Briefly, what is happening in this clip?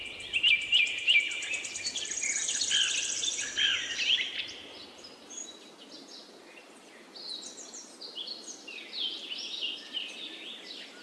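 Birdsong.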